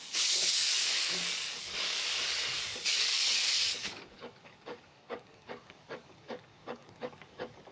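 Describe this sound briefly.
Narrow-gauge steam locomotives, Hudswell Clarke 'GP39' and Hunslet 'Sybil Mary', working a train: open cylinder drain cocks hiss steadily.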